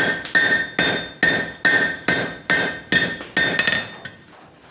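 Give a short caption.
Blacksmith's hand hammer striking a red-hot steel poker bar on an anvil: a few light taps.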